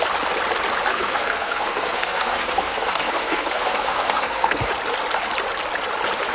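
Steady splashing of running water, like a small rock waterfall spilling into a pool, with a soft low thud about four and a half seconds in.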